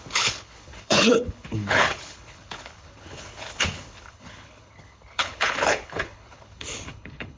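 Irregular knocks, clatters and scrapes from handling a car wheel: a plastic hubcap being pried off a steel wheel and a cordless impact wrench being picked up. The loudest is a short burst about a second in.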